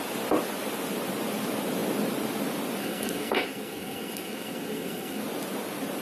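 Steady hiss of a heavy downpour outside the window, with two brief knocks from handling on the table, the louder about three and a half seconds in.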